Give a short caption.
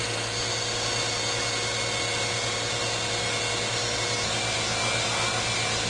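Tripet BS200 CNC internal grinding machine running, its high-speed spindle and grinding wheel giving a steady whir and hiss as the wheel grinds a part, with sparks thrown off.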